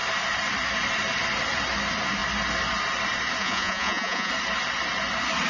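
Industrial pass-through conveyor washing and drying machine running: a steady hiss with a constant hum beneath it.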